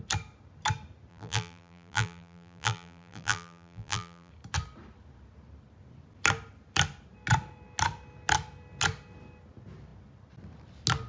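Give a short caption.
Floam slime, slime packed with foam beads, squeezed and kneaded by hand, giving a dense crackling.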